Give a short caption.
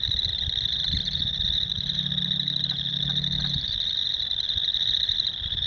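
A dense chorus of many frogs calling at once in a spring breeding pond, their overlapping trills merging into a steady high-pitched din. Irregular low rumbles sit underneath.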